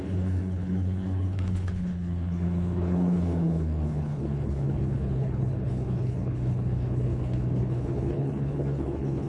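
Saab 340 turboprop engine and propeller droning loudly in the cabin as the aircraft slows after landing, the drone dropping to a lower pitch about three and a half seconds in.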